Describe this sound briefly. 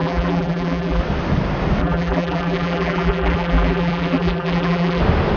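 Small waves breaking on a sandy beach, a steady rushing noise, with wind buffeting the microphone.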